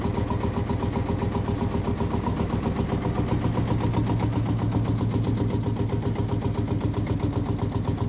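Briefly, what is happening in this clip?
1946 Series One Field Marshall tractor's single-cylinder two-stroke diesel engine idling with a steady, even beat of firing pulses.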